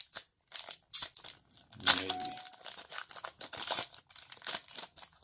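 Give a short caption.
A glossy trading-card pack wrapper being torn open and crinkled by hand.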